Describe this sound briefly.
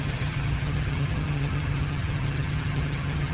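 An engine idling steadily with a low, even rumble.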